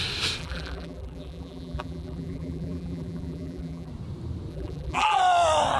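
A putter strikes a golf ball once with a light click about one and a half seconds in, over a low steady rumble. Near the end a man lets out a long, loud cry as the putt only just misses the hole.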